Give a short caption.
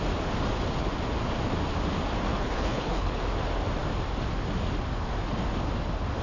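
Steady, loud rumble of wind and road noise from a car driving along a street, heaviest in the low end, with no distinct engine note.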